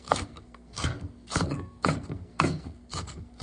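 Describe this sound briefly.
Large kitchen knife chopping onion on a wooden cutting board.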